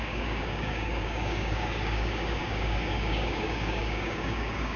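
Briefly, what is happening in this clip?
Steady background rumble and hiss of a busy street-food stall's surroundings, even throughout with no distinct events.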